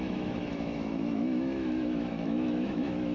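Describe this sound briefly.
Husqvarna TE300i two-stroke dirt bike engine running under load on a rocky climb, its revs rising and falling with the throttle.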